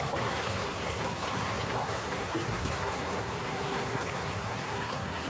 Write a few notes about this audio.
There was a dry spell of weather this morning, so I decided to make the most of it and go out recording. The location was a estuary, and the tide was on the way in (high tide around 3pm). After walking around and making a few recordings, I came across a inlet into what is called "Carnsew Pool", as the tide was coming in the water was rushing past me, swirling and bubbling (kind of), the current looked extremely strong. The location has changed since google did the satellite shots, above my location is a inlet that leads to the other body of water. The weather was cloudy, dry with a slight breeze. Slight post-processing - Used EQ to remove traffic hum. Microphones - 2 x DPA4060, Recorder - Tascam DR100